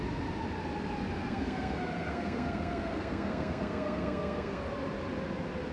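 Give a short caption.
Berlin U-Bahn train on line U2 slowing down.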